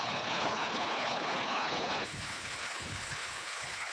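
Storm wind and rain: a dense, steady hiss, then after a sudden cut about two seconds in, gusting wind that buffets the microphone with irregular low thumps.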